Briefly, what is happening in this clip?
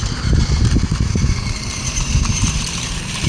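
Battery-powered Trackmaster Thomas toy train running along plastic track.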